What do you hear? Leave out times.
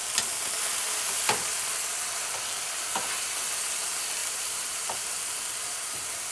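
Chunks of beef chuck roast searing in hot olive oil in a frying pan.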